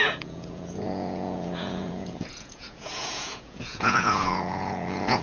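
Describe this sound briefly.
A dog and a Siamese cat play-fighting.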